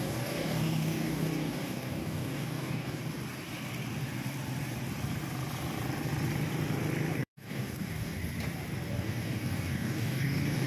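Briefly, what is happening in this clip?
Steady motor-vehicle engine noise, typical of motorcycles and traffic running close by.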